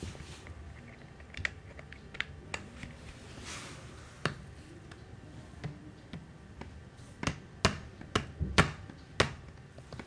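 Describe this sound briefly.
Handling noise from plastic moon lamps being touched and moved on their wooden stand and the floor: scattered taps and knocks.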